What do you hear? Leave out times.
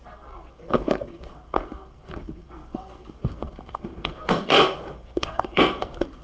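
A handful of sharp knocks and clatter of kitchen utensils against a bowl and counter.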